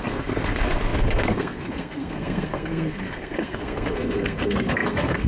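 Pouter pigeons cooing in low tones, with a louder burst of noise about one and a half seconds in and light clicking near the end.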